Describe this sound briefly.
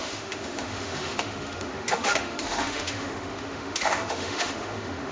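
Metal slotted spatula stirring and scraping spice-coated mutton pieces around an aluminium pressure cooker pan.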